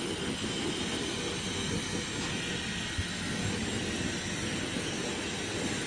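Handheld hair dryer running steadily, blowing air over a small dog's wet fur.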